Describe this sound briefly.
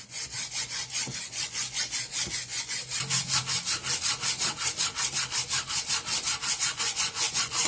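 Hand hacksaw with a bimetal blade cutting through a cast cylinder head.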